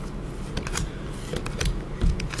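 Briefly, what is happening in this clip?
Cards from a new Mystical Manga Tarot deck being flipped through one at a time and laid onto a pile.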